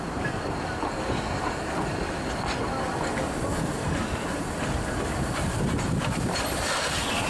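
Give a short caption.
Narrow-gauge railway coaches rolling past, their wheels clicking over the rail joints with a steady rumble.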